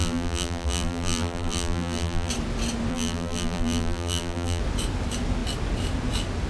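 Small ceramic knife blade scraping through lathered beard whiskers in short, even strokes, about three a second, faint. The blade pulls at the hair but still cuts it.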